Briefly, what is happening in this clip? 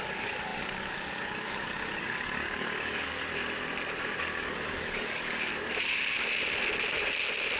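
Go-kart engine running on track, heard from onboard, its pitch rising and falling with the throttle through the corners.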